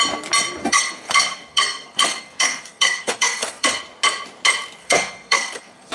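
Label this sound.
hammer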